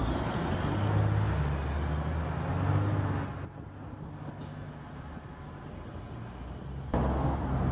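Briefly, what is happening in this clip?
Diesel semi-trucks pulling belly-dump gravel trailers driving past in street traffic, engines running. The sound changes abruptly several times.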